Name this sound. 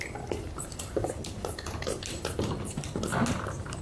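clicks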